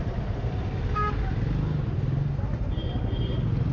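Motorcycle engine running at low speed amid street traffic, a steady low rumble, with a brief high-pitched beep about a second in.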